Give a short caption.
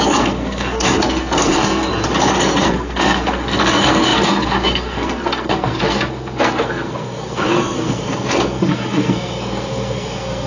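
Hydraulic excavator's diesel engine running steadily under work, with repeated clanks and knocks from the machine as it works the soil.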